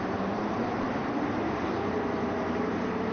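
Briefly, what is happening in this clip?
A ship's engine running under a steady rushing noise.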